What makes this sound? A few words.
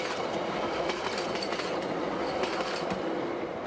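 steam train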